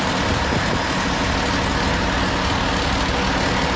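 Fire engine's diesel engine idling steadily, a low, even hum.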